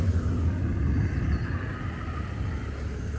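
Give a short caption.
Outdoor street ambience: a low, uneven rumble of road traffic.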